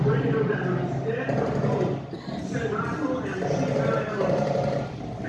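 Indistinct voices talking, loud throughout, with no words that can be made out and a brief dip about five seconds in.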